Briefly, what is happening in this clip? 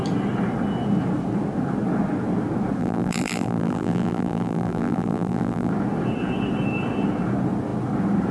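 Steady low background hum of room noise.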